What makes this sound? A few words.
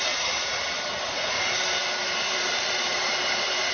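hair dryer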